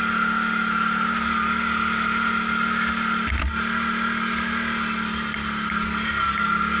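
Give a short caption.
ATV engine running at a steady pace while riding, with a constant droning tone.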